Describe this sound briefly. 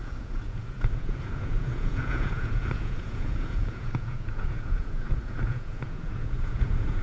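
Snowboard sliding and carving over rough, firm snow: a continuous scraping hiss that swells and fades with each turn, over a steady rumble of wind on the microphone.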